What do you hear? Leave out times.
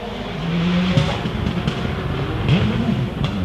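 Rally car engines on a special stage. One car is heard revving hard, its pitch climbing and dropping through gear changes.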